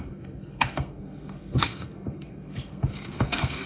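Bullet blender's plastic blade base being twisted off the blending cup: a series of sharp plastic clicks and knocks, with a short scraping rasp of the threads about three seconds in.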